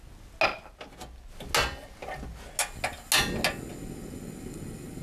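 Kitchen clatter at a portable stove: a quick series of sharp clicks and knocks as the steel wok and cooking gear are handled, then a steady low rushing noise from about three seconds in.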